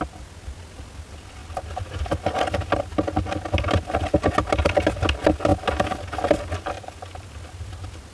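Hoopoe chicks scrambling about inside their nest box: a spell of irregular scratching and tapping that builds up, is densest in the middle and dies away.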